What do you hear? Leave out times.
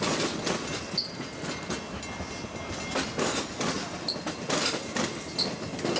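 Passenger railcars rolling past at low speed, their steel wheels clacking over rail joints in irregular clusters of sharp knocks, with a faint steady high wheel squeal underneath.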